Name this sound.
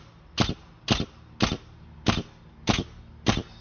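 nail gun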